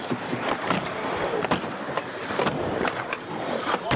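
Skateboard rolling across skatepark ramps: steady wheel noise, broken by several sharp clacks of the board.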